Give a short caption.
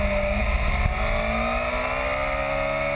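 Yamaha FZ1's inline-four engine heard from on board while riding, its note rising and falling with the throttle through a string of curves.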